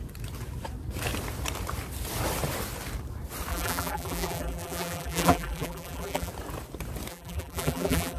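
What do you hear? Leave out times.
Plastic trash bags and air-pillow packing film rustling and crinkling in irregular bursts as hands rummage through a dumpster.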